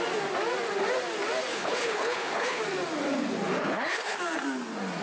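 Several motorcycles ride slowly past in a line, their engines blipping and revving unevenly. About three and a half seconds in, one bike revs sharply up, and its pitch then falls away.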